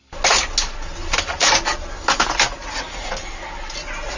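Sharp clicks and light knocks of plastic and metal console parts being handled during a PlayStation 4 teardown, about eight at uneven intervals. They start suddenly just after the beginning, and the first one is the loudest.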